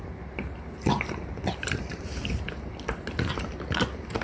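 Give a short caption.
Two French bulldogs gnawing on deer antlers: irregular hard crunches and scrapes of teeth on antler.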